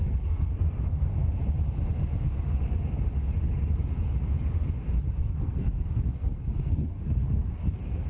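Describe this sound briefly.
Falcon 9 first stage's nine Merlin engines heard from the ground during ascent as a steady, deep rumble.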